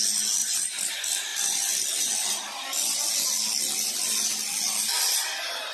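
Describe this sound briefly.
Electric angle grinder with a cutting disc cutting through a steel pipe, a steady high grinding hiss over the motor's hum.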